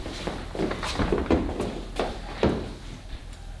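Small children's footsteps and shoe scuffs on a wooden parquet floor: a run of irregular knocks, with a few sharper thumps.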